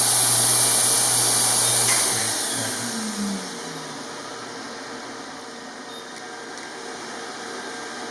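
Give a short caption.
A vacuum-type electric motor runs steadily in two spells.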